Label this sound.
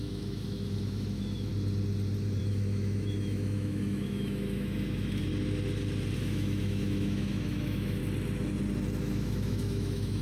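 lawn mower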